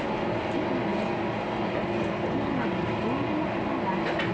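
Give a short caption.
Toyohashi Railroad 3500-series tram running along its street track, heard from inside the car.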